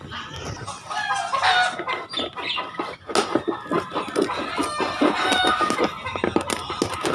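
Fowl clucking in short, broken calls, with a rapid run of sharp clicks from about halfway in as a vinyl floor mat is cut with a blade.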